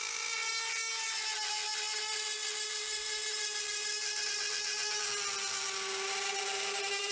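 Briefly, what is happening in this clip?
Dremel rotary tool whining at high speed as it cuts a round hole through a plastic tractor dash panel.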